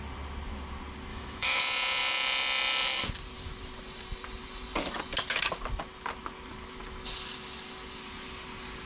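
Electric welding arc buzzing for under two seconds, about one and a half seconds in, as an aluminium boss is welded onto a steering wheel. Scattered clicks follow and a faint steady hum runs beneath.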